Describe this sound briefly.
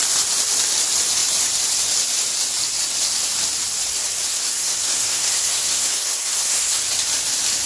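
Bundle of dried palm leaves swished and shaken, a steady dry rustling hiss that slowly grows louder.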